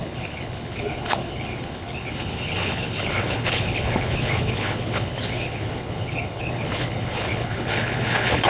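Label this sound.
ambience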